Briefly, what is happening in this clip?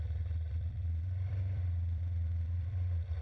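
Yamaha Grizzly 600 ATV's single-cylinder four-stroke engine running steadily while the machine rolls through a grass field.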